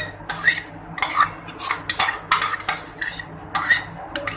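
A kitchen utensil scraping and clinking against a nonstick frying pan in a series of short, irregular strokes, as chopped vegetable topping is worked over a potato pizza base cooking in the pan.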